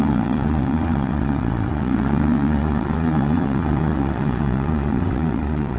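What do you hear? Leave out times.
Medevac helicopter running up on the ground before lift-off: turbine engine whine and rotor beat with a steady low hum, getting steadily louder as the rotor comes up to speed.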